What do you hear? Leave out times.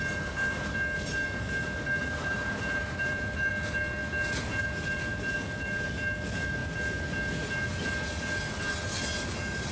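Freight train of gondola cars loaded with pipe rolling past close by: a steady heavy rumble of wheels on rail with scattered clacks. A constant high-pitched ringing tone sits over it throughout.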